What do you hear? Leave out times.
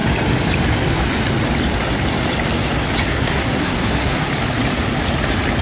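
Steady, even rush of running water splashing into a swimming pool.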